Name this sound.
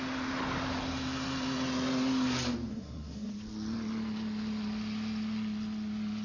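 race car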